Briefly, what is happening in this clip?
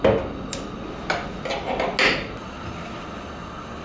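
Cookware clatter: an aluminium pot lid lifted and set back on a pot, with utensils knocking against pans, in a series of short clanks and knocks.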